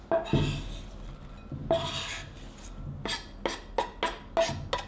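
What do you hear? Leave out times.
Kitchen knife chopping an onion on a wooden cutting board.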